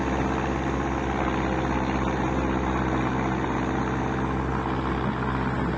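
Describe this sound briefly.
Massey Ferguson 185 tractor on tracks, its four-cylinder diesel engine running steadily while working a flooded paddy field.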